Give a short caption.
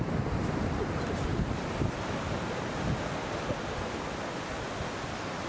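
Ocean surf breaking and washing up a sandy beach: a steady rush of waves, with wind on the microphone.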